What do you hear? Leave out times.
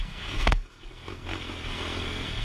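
Sport quad (ATV) engine revving hard as it is ridden round a dirt motocross track, its pitch rising and falling with the throttle.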